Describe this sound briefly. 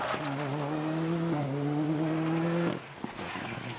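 Rally car engine revving hard and accelerating, its pitch rising in several runs through the gears, with sharp cracks between them.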